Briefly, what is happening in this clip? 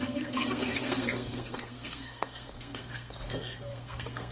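Forks and spoons clinking and scraping on plates and dishes as people eat, a scatter of short sharp clicks over a steady low hum.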